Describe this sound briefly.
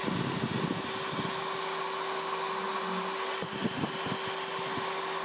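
CNC router spindle running with a steady high whine while a 1/2-inch straight-fluted plunge bit cuts a radial finishing pass in wood. The cutting noise rises and falls as the bit sweeps around the pocket.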